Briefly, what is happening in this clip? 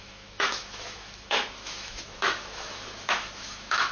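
Stiletto heels with steel heels clicking sharply on a ceramic tile floor, one step after another at an uneven walking pace.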